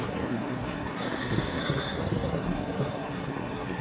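A brief high-pitched ring of several clear tones that starts suddenly about a second in and lasts about a second, with one tone fading out more slowly. It sounds over steady outdoor background noise.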